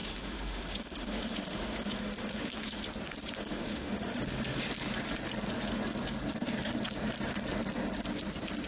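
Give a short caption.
African pygmy hedgehog chewing mealworms, a rapid, irregular run of small wet crunching clicks, over a steady low hum.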